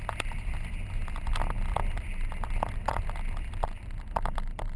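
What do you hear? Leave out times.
Car driving on an unpaved dirt road: a steady low rumble of engine and tyres, with frequent irregular clicks and knocks from the rough surface.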